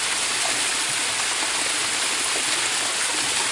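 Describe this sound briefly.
Waterfall's falling water rushing steadily: an even, bright hiss with little low rumble.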